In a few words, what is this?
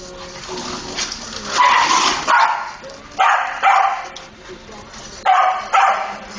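dog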